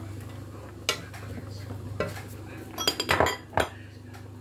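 A china dish knocking and scraping against the rim of an aluminium saucepan as chopped onion is tipped in. There are a couple of single knocks, then a burst of clattering about three seconds in.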